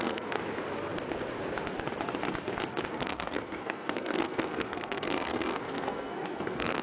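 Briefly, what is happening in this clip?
Aerial fireworks bursting in a rapid, continuous run of pops and crackles.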